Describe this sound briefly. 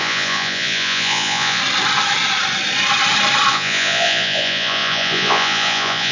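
A small LEGO robot's electric drive motors and gears whirring steadily as it drives and turns under gyro-sensor steering, with a few light clicks.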